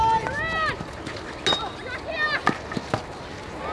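Sharp cracks of field hockey sticks striking the ball on an artificial turf pitch: three hits, the loudest about two and a half seconds in, with players shouting calls around them.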